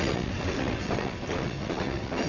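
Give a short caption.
Freight cars of a CSX mixed freight train rolling past with a steady clatter of wheels over rail joints.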